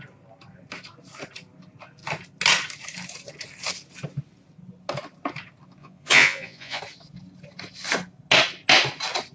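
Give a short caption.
Upper Deck Premier metal card tin being handled and opened: scattered sharp clicks and taps of the tin and its lid.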